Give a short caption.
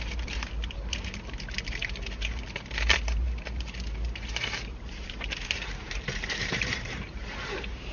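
Sandwich wrapping crinkling and crackling in a stream of short clicks as it is handled and peeled back, over a low rumble.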